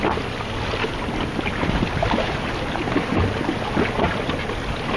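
Sea water lapping and splashing in irregular slaps close to the microphone, over a steady low rumble of wind on the microphone.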